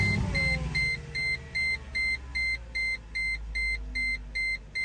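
Mercedes SLK55 AMG's 5.4-litre V8 starting up after an oil change: it catches with a burst of revs, then settles to a steady idle. From about a second in, a car warning chime beeps evenly, about two beeps a second.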